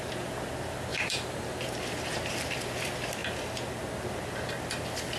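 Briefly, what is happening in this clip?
A few sparse light clicks and taps as a small threadlocked bolt is handled and threaded by hand into the motorcycle's fork leg protector, over a low steady hum.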